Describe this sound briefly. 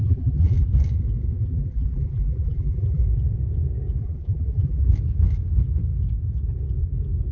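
Low, steady rumble of road and engine noise inside a moving car's cabin, with a few brief sharp clicks scattered through it.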